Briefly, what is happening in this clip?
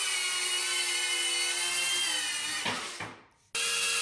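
Diatone Taycan 25 cinewhoop's motors and ducted propellers whining in flight, fitted with snap-in duct inserts meant to lower its tone and loudness.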